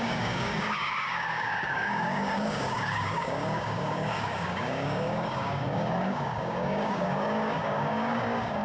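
Four-wheel-drive rally car driven hard, its engine revving up and down repeatedly through gear changes as the tyres skid and squeal on tarmac.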